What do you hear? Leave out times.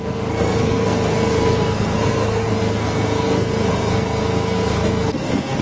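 Small boat's outboard motor running steadily.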